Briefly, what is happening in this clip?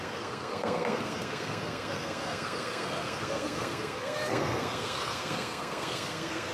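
Radio-controlled model racing cars lapping a carpet track, several motors whining with pitch that rises and falls as the cars speed up and brake.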